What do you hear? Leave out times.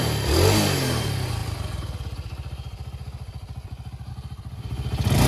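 Exhaust note of a hand-built scale-model Honda CBR 600 RR mini bike, its small engine running with repeated quick throttle blips.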